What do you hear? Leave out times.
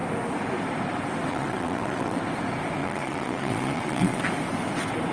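Steady low rumbling noise with a few faint clicks.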